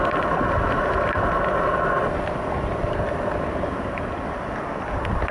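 Steady rain falling, with scattered faint drip ticks and one sharp knock near the end.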